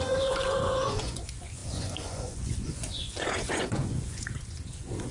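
A single drawn-out animal call, held steady for about a second at the start, followed by faint rustling and handling sounds in the straw.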